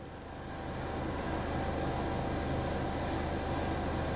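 A running 2012 Buick Verano at idle: a steady mechanical hum with a faint whine, growing louder about a second in and then holding steady.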